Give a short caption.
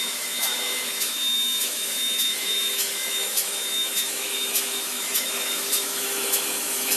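Automatic spiral paper tube machine making toilet paper roll cores, running steadily: a continuous mechanical hum with a few steady tones and a regular, evenly spaced clicking.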